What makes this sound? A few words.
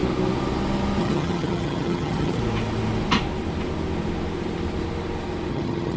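bus engine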